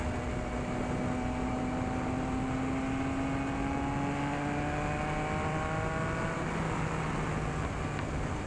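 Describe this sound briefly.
Motorcycle engine running under way.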